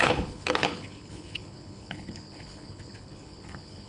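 Large plastic toy building blocks clattering and clicking as they are handled and pressed together, loudest right at the start and again just under a second in, then a few light clicks. A steady high-pitched whine runs underneath throughout.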